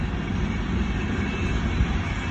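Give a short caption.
Coal train's hopper cars rolling past at track speed, a steady low rumble and clatter of steel wheels on the rails.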